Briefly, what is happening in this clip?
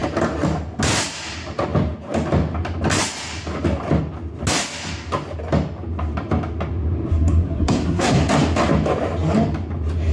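Hand saw cutting through a metal door sweep strip held in a plastic miter box: irregular rasping back-and-forth strokes.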